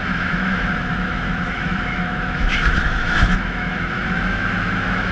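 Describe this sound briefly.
Can-Am Outlander ATV engine running steadily under way.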